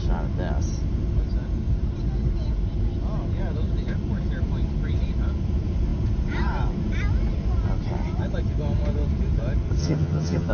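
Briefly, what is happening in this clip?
Steady low rumble in the cabin of a Boeing 737-700 taxiing on the ground, its CFM56-7B engines at idle thrust, with scattered faint clicks.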